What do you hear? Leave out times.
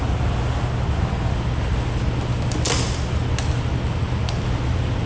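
Steady low background hum.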